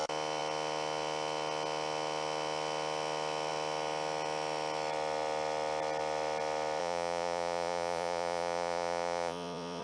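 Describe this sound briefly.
Central Pneumatic 3-gallon oilless hot dog air compressor running its break-in with the regulator open, so the pump blows air through freely.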